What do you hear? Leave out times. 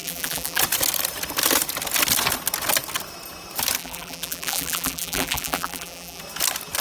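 Live tilapia flapping and slapping against a plastic basin as they are handled, an irregular run of quick wet slaps and knocks coming in short spells.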